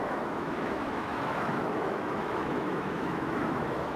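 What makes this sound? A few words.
jet engine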